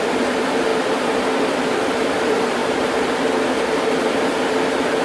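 Sun E10000 server's cooling fans running at a steady speed: an even, loud rush of air with a constant low hum underneath.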